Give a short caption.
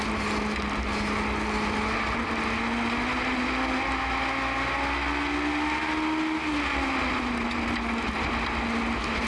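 INEX Legends race car's Yamaha four-cylinder motorcycle engine at racing speed, heard from on board: the pitch climbs slowly along each straight.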